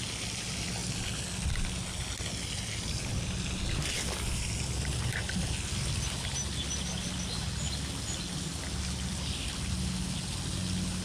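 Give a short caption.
Steady splashing of a pond fountain, with a spinning reel being wound in and a few light clicks now and then.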